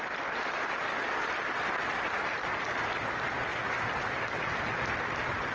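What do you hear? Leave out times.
Audience applauding steadily, a dense even clapping that holds at one level throughout.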